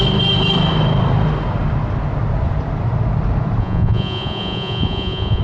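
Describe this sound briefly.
WAG9 electric locomotive's horn.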